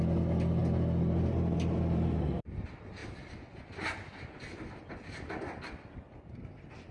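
A vehicle engine running steadily at a constant pitch, cut off abruptly about two and a half seconds in. After that comes a quieter outdoor background with faint distant voices.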